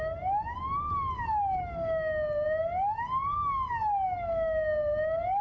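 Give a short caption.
Police car siren changing modes.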